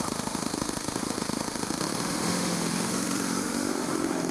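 Model airplane engine on a radio-controlled scale Zero fighter running with a fast, steady rattle of firing strokes. From about halfway through it settles onto a steadier, slightly louder note as the plane is let go to taxi.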